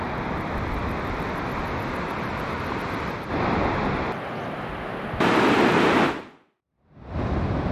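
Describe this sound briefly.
Steady rushing outdoor noise, spliced from several short clips so that its level jumps at each cut.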